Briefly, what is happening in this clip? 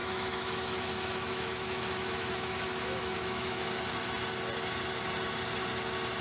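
Auger drilling rig running steadily: its diesel engine and the hydraulic drive of the screw auger give a loud, continuous machine drone.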